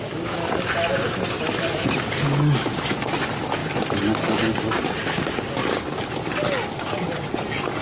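Macaques calling with a few brief squeaks and a short low grunt, over scattered clicks and rustles of dry leaves.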